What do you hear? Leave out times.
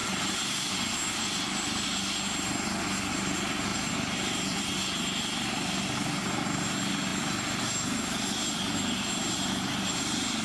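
AgustaWestland AW139 air ambulance helicopter running on the ground with its main rotor turning, before lift-off.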